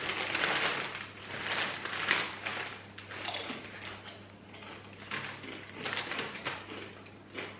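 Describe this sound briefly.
Foil-lined Doritos chip bags crinkling as they are handled and torn open, along with chips being crunched.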